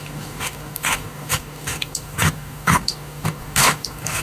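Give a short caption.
Cooked berry pulp poured from a stainless pan onto a fine wire-mesh sieve with a wet hiss.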